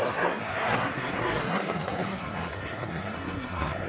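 Eurofighter Typhoon jet flying past, its twin EJ200 turbofans making a loud, rough jet noise that swells in the first second and then stays loud and steady.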